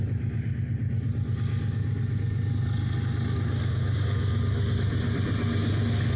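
Approaching GE ES44C4 diesel-electric freight locomotive: its 12-cylinder GEVO engine makes a steady low drone that grows a little louder toward the end as the locomotive nears.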